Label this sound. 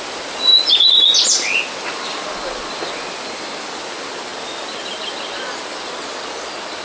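bird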